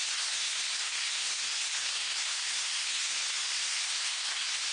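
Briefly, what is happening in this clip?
Wind and road noise on the microphone of a camera moving along a road, fast-forwarded tenfold, so it comes out as a steady high hiss.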